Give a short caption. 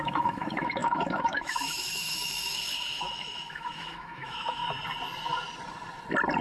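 Scuba regulator breathing underwater.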